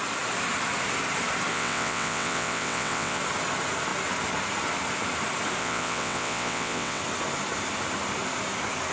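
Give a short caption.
Hydro-Force spinner tile-and-grout cleaning tool running over ceramic floor tile: a steady hiss of pressurised spray jets under the spinning hood and vacuum suction pulling the dirty water up the recovery hose.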